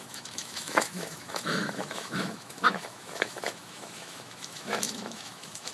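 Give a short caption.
Australian Shepherd puppies play-fighting: a string of short puppy growls and yips, with scuffling and clicks from paws in leaves and gravel.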